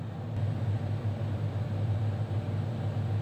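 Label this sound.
air conditioner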